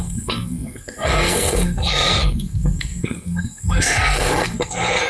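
A child eating a wedge of watermelon: faint bites, slurps and breaths in a few short bursts.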